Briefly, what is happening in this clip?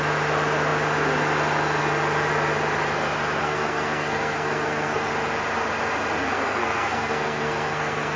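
1993 Honda GL1500A Gold Wing Aspencade's flat-six engine idling steadily.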